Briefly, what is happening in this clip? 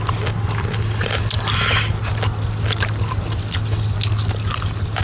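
Several people chewing and biting food close to the microphone: irregular wet mouth smacks and short clicks, over a steady low hum.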